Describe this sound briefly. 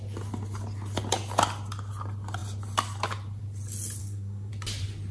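Small plastic toy compacts and a block of modelling clay handled close to the microphone: scattered clicks, scrapes and crackles, over a steady low hum.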